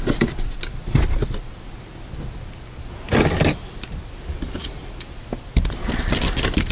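Costume jewelry brooches being handled: scattered light clicks and knocks of metal pieces being picked up and set down, with a longer rustle about three and a half seconds in and a busier run of clicks and rustling near the end.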